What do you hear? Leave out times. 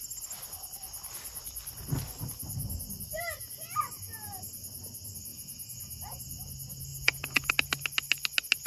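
Evening insect chorus of crickets chirping steadily in a grassy field.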